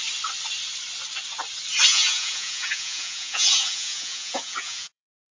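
Pieces of katla fish frying in hot oil in a kadai, a steady sizzle with small crackles. The sizzle swells about two seconds in and again a second and a half later as more pieces are laid in, then stops abruptly near the end.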